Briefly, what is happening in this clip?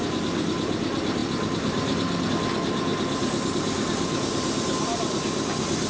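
Crowd chatter on a station platform beside a standing electric train, over the train's steady running hum with a thin high tone.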